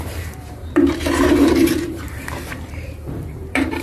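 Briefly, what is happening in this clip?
Steel ladle stirring chicken in gravy in an earthenware cooking pot, scraping against the clay in three strokes.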